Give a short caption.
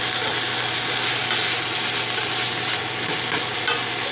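Spinach, scallops and crab sticks sizzling in a frying pan as they are stir-fried, with a few sharp knocks against the pan.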